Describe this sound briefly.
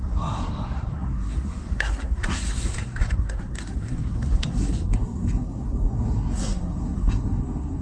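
A man eating from a small wok with chopsticks: light clicks and scrapes of the chopsticks against the pan and breathy eating noises, over a steady low rumble of wind on the microphone.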